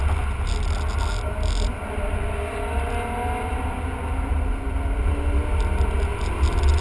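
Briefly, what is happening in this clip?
BMW car's engine and tyres heard from inside the cabin while driving: a steady low rumble, with the engine note rising a few times as the car accelerates.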